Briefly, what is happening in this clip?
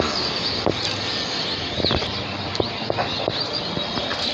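A plastic bag of litter handled in a plastic-gloved hand, giving a few sharp clicks and crackles, about six in all, over a steady outdoor hiss with faint bird chirps.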